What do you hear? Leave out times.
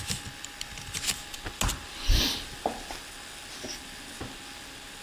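Typing on a computer keyboard.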